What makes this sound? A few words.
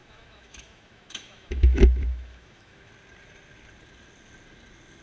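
go-kart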